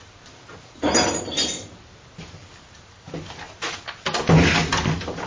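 Metal handling noise from a steel computer tower: a short clatter about half a second in, then a run of knocks and rattling from about halfway on as hard drives are worked loose in the case's drive cage.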